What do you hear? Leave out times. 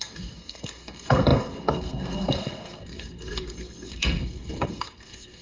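Wire whisk stirring grated cheese into a thick milk-and-flour sauce in a stainless steel pot, scraping round the pot with several sharp clinks of the whisk against its side.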